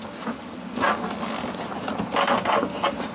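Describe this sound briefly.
Greased steel roller chain of a sailing yacht's wheel steering rattling and clinking as it is fitted by hand over the steering sprocket, in several short separate bursts over a steady low hum.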